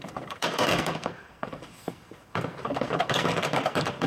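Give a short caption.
Plastic upper trim panel of a GMC Yukon liftgate being wiggled and pulled loose, its retaining clips and plastic clicking and crackling in four bouts of rapid ticks.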